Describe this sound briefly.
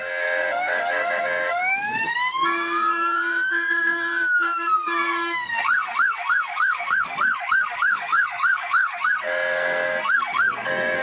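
Siren of a Scania P360 fire engine cycling through its tones.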